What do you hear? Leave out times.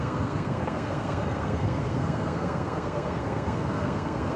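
Sur-Ron X electric dirt bike under way.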